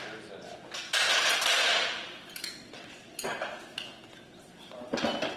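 Clattering and clinking of hard objects being handled, a few separate knocks with the loudest, longest clatter about half a second in.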